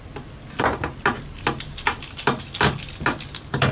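Hand screwdriver clicking as it tightens a small bolt into a nylock nut. About a second in, a regular run of sharp clicks begins, around two or three a second.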